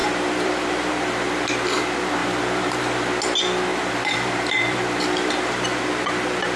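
Cutlery clinking against a dish while eating, several light clinks scattered irregularly, the sharpest about four seconds in, over a steady low hum.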